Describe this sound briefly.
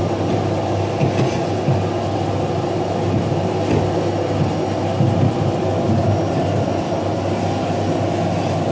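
Vacuum cleaner running with a steady drone.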